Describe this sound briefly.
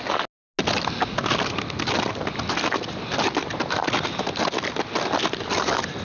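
Steel crampons crunching into glacier ice with each footstep, a dense, irregular run of crisp crunches and crackles.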